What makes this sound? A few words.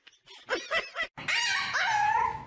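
dog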